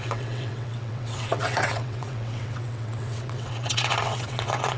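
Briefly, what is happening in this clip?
Pages of a photo book being turned and handled.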